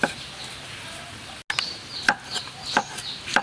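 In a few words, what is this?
cleaver chopping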